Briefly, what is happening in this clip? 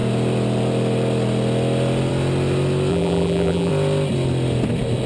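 IMCA Sport Modified race car's V8 engine, heard from an onboard camera on the car, lapping a dirt oval.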